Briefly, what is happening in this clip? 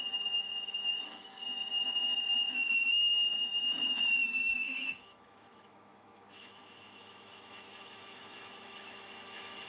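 Metal lathe roughing out a bore, the boring tool cutting with a steady high-pitched squeal over the running lathe.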